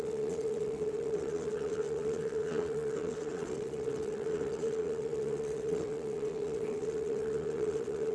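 Electric passenger train running along the track, heard from inside the carriage: a steady rumble of the running train with a constant humming tone over it.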